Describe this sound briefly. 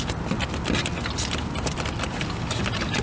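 Trigger spray bottle being pumped repeatedly, giving irregular trigger clicks and a few short hissing squirts of liquid; the sprayer is sputtering and finicky rather than spraying evenly.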